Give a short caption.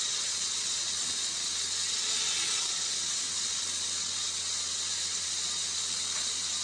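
Bandsaw running with a steady hiss, cutting a bark-covered branch into pointed wooden stakes.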